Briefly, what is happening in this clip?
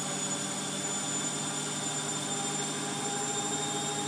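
Bosch WFF2000 washing machine spinning: steady motor whine and drum rumble.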